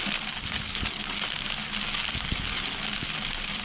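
Bicycle tyres rolling along a gravel trail, heard from a camera mounted low on the bike: a steady rumble of wheel and wind noise, with many small sharp clicks and knocks from grit and bumps.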